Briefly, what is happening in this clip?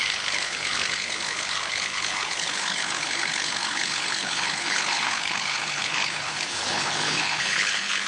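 Corded barrel-grip jigsaw running steadily as it cuts through a sheet of plywood, motor hum and blade rasp together.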